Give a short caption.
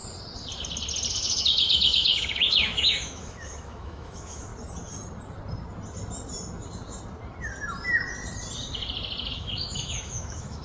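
Outdoor wildlife calls.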